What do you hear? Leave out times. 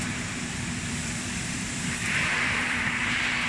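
Commercial bubble-type fruit and vegetable washing machine running: steady motor hum under the rushing churn of its air-bubbled water tank.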